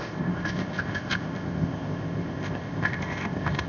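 Soft scraping and light clicks of a sleeved trading card being slid into a rigid clear plastic toploader, with one sharper click about three seconds in. A low steady hum lies underneath.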